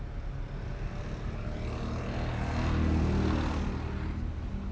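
A motor vehicle passing close by on the road: engine and tyre noise swell to a peak about two and a half seconds in, then fade, over a steady low traffic rumble.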